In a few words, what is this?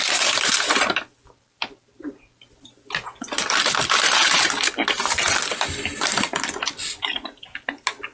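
snack packet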